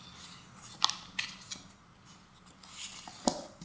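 Thin pages of a Bible being leafed through by hand: a few faint paper rustles and flicks, about half a second in and again near the end.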